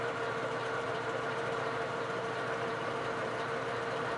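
Metal lathe running while a parting tool cuts into the spinning workpiece to part it off. A steady, high-pitched whine sounds over the noise of the cut.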